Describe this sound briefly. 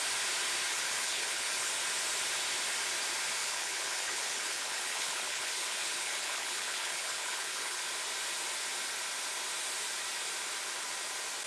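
SR Schools class 4-4-0 No. 926 'Repton' blowing off steam.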